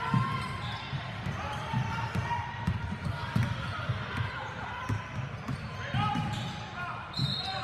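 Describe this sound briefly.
A basketball bouncing on a hardwood gym floor during play, short thuds in an echoing hall, under the chatter and calls of players and spectators.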